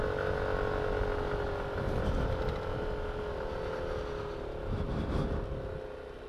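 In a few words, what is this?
scooter engine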